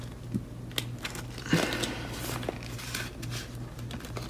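Paper banknotes and a clear plastic cash envelope being handled, rustling and crinkling faintly with a few light clicks. The loudest rustle comes about two seconds in.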